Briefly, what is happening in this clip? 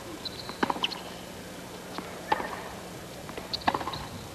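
Tennis rally on a hard court: a ball struck back and forth by rackets.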